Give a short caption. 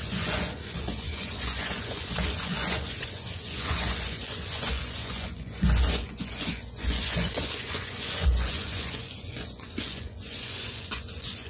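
Gloved hands squeezing and kneading sponges in a thick, wet paste of Comet powder, Ariel detergent and Fabuloso cleaner: continuous wet squishing and crackling.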